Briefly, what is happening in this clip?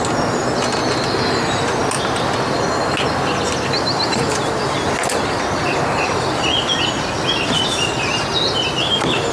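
Scattered sharp clicks and small snaps of plastic pry tools levering at the edge of a Cambridge Audio Go V2 speaker's friction-fit front grille, over a low steady hiss.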